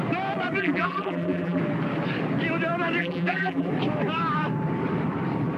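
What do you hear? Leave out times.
A siren wailing slowly.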